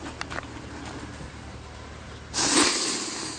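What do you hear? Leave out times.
A 'butterfly' firecracker burning: a steady hiss with a few sharp crackles.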